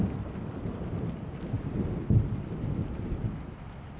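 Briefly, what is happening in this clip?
Rain falling.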